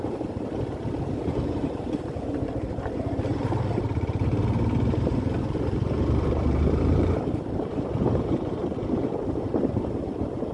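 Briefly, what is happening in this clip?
Motorcycle engine running as it is ridden along a road, with steady wind rush on the microphone.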